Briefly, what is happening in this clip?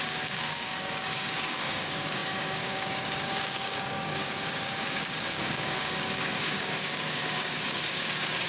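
Forestry mulcher grinding through brush and wood: continuous crushing and splintering over the steady whine of the machine, whose pitch sags slightly now and then as the cutting load changes.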